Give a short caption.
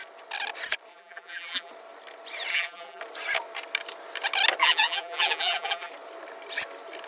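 Irregular clicks, scrapes and squeaks of hands-on work: cam cleats being set on a wooden board and fastened with a cordless drill-driver.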